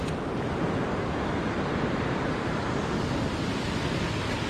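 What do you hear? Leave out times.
Surf washing on the shore with wind buffeting the microphone, a steady rushing noise.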